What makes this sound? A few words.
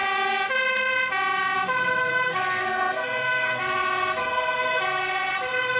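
siren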